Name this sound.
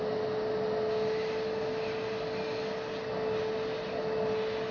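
electric motor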